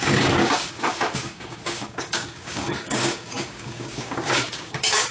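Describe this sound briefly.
Cardboard shipping box being cut open: irregular scraping and rasping as the packing tape is sliced, with light knocks of the cardboard being handled.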